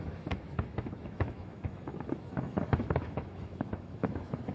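Aerial fireworks display: many shells bursting in quick, irregular bangs, several a second, over a continuous low rumble of overlapping bursts.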